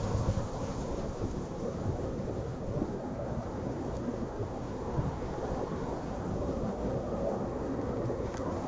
Black Canyon City, Arizona - wind in the thistles
Black Canyon City, Maggie Mine Rd.
"Thistles" were actually dead flowers, dry and rustling in the wind nicely. Distant traffic from I-17 can also be heard about a half a mile away.
AZ, USA, May 2017